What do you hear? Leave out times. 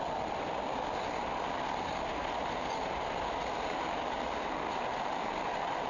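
Southern passenger multiple-unit train running through the station at speed close by, a loud rush of wheel and rail noise.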